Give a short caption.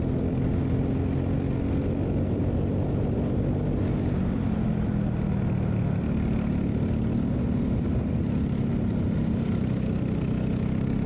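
Loud single-cylinder engine of a Margay Ignite K3 racing kart, heard onboard while lapping at speed.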